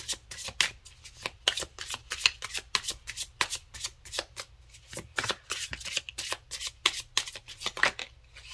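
Tarot deck being shuffled by hand: a fast run of sharp card snaps, several a second, that stops shortly before the end.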